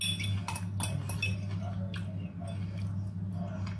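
A metal fork clinking and scraping against a glass serving dish while someone eats from it. There are several sharp clinks, most of them in the first second and a half, over a steady low hum.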